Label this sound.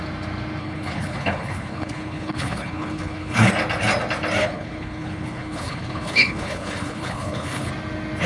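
tow truck engine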